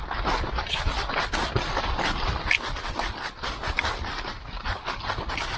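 Footsteps and paws crunching and rustling through dry fallen leaves, an uneven run of crackles several times a second.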